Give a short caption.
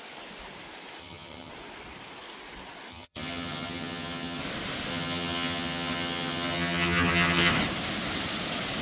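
Rushing water of a mountain stream.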